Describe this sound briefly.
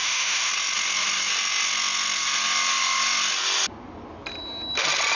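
Cordless DeWalt jigsaw cutting sheet metal, running steadily.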